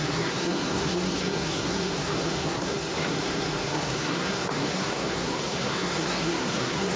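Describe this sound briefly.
Honeybees buzzing.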